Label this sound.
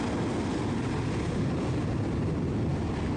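jet blast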